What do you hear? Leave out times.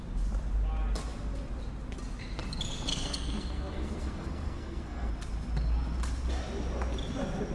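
Badminton rally: sharp racket strikes on the shuttlecock at irregular intervals and short high squeaks of court shoes on the wooden floor, with a low steady hum underneath.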